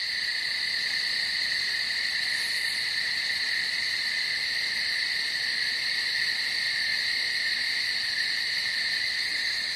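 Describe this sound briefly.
Dense night chorus of calling frogs: a steady, unbroken high-pitched din at an even level, with no single call standing out.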